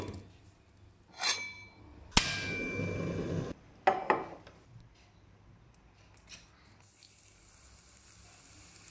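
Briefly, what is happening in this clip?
Kitchenware clinking in short knocks, some with a brief ring.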